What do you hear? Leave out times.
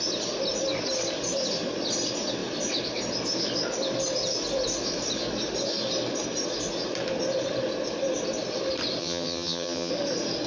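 Small birds chirping in the background: many short, irregular high calls overlapping throughout, over a steady low hum.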